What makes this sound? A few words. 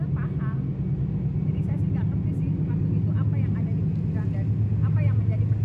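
vehicle engine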